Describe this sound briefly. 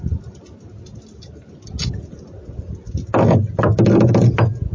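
Close handling noise from a person moving and working with his hands near the microphone.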